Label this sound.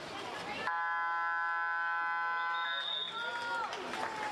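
game horn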